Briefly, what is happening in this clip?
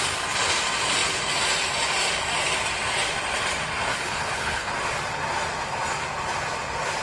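Steady mechanical running noise: a continuous hiss with a faint steady whine underneath.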